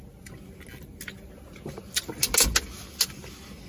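Drinking from a plastic water bottle and handling it: a series of sharp clicks and crinkles of the thin plastic, loudest about two and a half seconds in.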